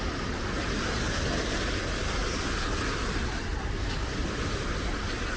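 Steady wash of small waves breaking on a sandy beach, with wind rumbling on the microphone.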